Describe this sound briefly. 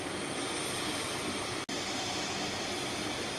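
A de Havilland Canada Dash 8-300's twin Pratt & Whitney Canada PW123 turboprop engines running steadily at low ground power as the aircraft reaches its stand, a constant propeller-and-turbine drone.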